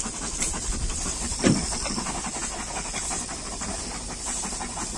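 Georgian shepherd dog (nagazi) panting fast and rhythmically, a dog cooling itself in the heat, with one short downward-gliding sound a little under two seconds in.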